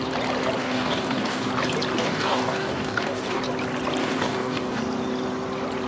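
Endura 30 electric trolling motor running with a steady hum, over water trickling and lapping along the canoe.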